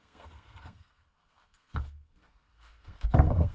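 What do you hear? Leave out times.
Handling noise of someone measuring and moving wooden boards: rustling, tape-measure clicks and irregular knocks of wood.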